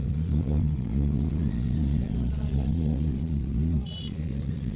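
Motorcycle engines running at low speed with a steady low engine note. The note drops off briefly near the end, where a short high beep sounds.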